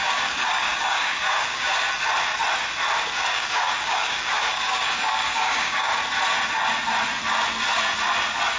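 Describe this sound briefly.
Sound-fitted Hornby Duchess (R2894XS) 00-gauge model of an LMS Coronation-class steam locomotive.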